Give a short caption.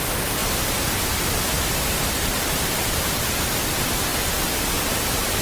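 Steady, even hiss of background noise with no other sound: the noise floor of the voice recording.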